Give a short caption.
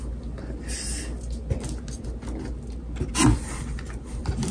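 Plastic cream tubes and lotion bottles being handled and set down in a plastic bin, with scattered light clicks and knocks and some rustling.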